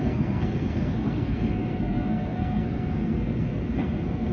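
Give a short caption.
Steady low rumble of work-site machinery.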